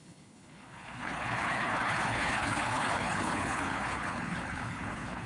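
Steady rushing noise of a vehicle on the move, fading in about half a second in over a low rumble.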